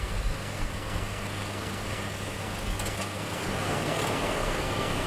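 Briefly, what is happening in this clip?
Toyota Hilux Surf's engine idling under loud, gusting wind noise on the microphone.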